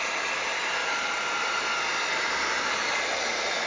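Electric heat gun running, a steady rush of blown air, played over a leather shoe to melt layers of wax polish into the leather.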